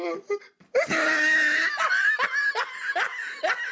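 A drawn-out wavering voice ends just as it begins. From about a second in comes loud laughter: a run of short rising "ha" bursts, about two or three a second.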